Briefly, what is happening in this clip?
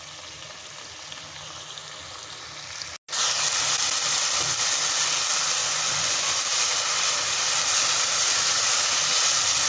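Chicken pieces cooking in butter-garlic sauce in a nonstick pot.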